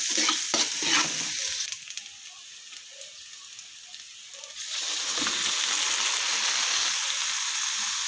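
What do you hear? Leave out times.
Sliced onions and garlic sizzling in hot oil in a wok, with a spoon clacking and scraping against the pan as they are stirred.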